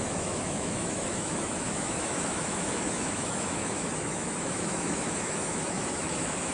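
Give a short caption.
River in flood rushing past, a steady, even rush of water with no let-up.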